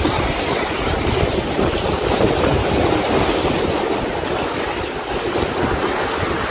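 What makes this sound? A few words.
wind and waves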